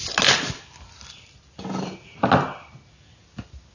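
A plastic squeeze bottle of tomato sauce being handled and opened over a plate: a few short scrapes and rustles, the loudest about half a second in, with softer ones about two seconds in.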